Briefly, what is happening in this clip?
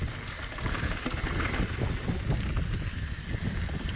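Mountain bike riding along a dirt trail: tyres rolling over dirt and rocks, with frequent short rattles and clicks from the bike and wind rushing over the microphone.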